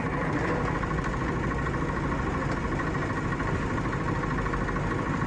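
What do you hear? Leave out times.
Steady, loud mechanical drone of an engine running at idle.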